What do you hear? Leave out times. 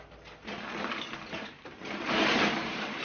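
Plastic toys clattering as a clear plastic storage bin of toys is tipped out onto the floor, after a few scattered knocks and clicks of toys being handled.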